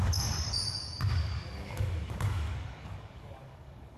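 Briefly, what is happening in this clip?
A basketball dribbled on a hardwood gym floor.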